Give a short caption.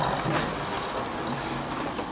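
Ninebot One S2 electric unicycle's hub motor whirring in short spells as it rocks back and forth on carpet.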